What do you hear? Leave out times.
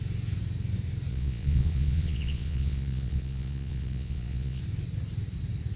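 Outdoor ambience by a rice field: a steady low rumble on the microphone.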